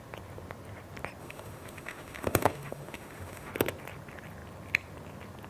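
A cat chewing dry kibble: irregular small crunches and clicks, with a few louder crunches about halfway through and a sharp click near the end.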